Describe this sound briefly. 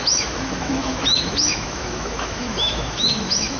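Small birds chirping.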